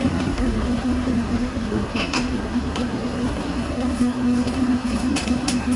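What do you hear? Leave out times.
Irregular light clicks and taps of metal screws and chair parts being handled and tightened during gaming-chair assembly, over a steady low hum.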